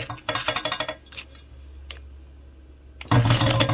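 Handling noise while a measurement is set up: scattered clicks and rattles as the camera is set down and things are moved, a quiet stretch, then a louder run of rattling clicks near the end.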